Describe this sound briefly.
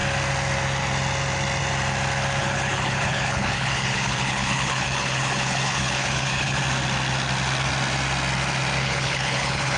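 Massey Ferguson 260 diesel tractor engine running hard at full power under a heavy load.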